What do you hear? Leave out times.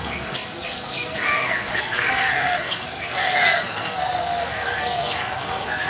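Mixed calls and songs of several wild bird species at once: short repeated notes and chirps throughout.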